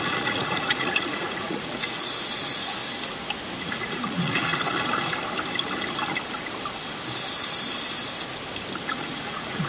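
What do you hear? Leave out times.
Scuba diver's breathing heard underwater through the camera housing.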